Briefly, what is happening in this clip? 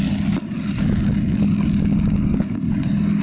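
Fireworks going off in quick succession: a constant run of sharp cracks and pops over a continuous low rumble.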